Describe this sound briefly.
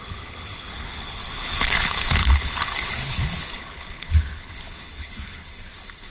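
Breaking surf and whitewater washing over a GoPro as a bodyboarder pushes through a wave: low rumbling water with thumps.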